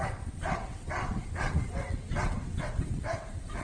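A dog barking over and over, about two barks a second, with wind rumbling on the microphone.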